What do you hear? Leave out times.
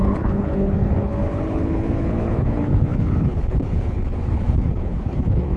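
2006 Honda Civic Si's 2.0-litre four-cylinder engine heard from inside the cabin, driven hard, its pitch climbing and dropping as it goes up and down through the gears.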